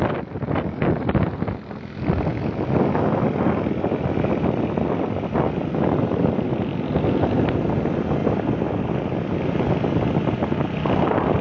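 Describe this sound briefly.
Motorcycle running along the road, its engine mixed with steady wind rush on the microphone.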